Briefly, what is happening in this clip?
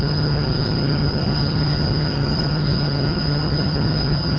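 Steady high-pitched insect chirring over a low, even background hiss, unchanging throughout.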